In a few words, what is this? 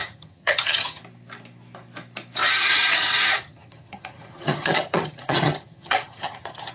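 power drill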